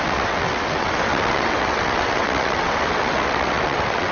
Shalun Beach, Tamsui Dist. - At the beach
At the beach, the waves
Zoom H2n MS+XY
New Taipei City, Taiwan, 4 April 2016